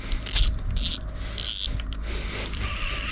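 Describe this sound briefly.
Carp rod and reel being handled.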